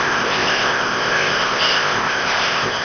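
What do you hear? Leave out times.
Prague metro train entering an underground station and running past close by.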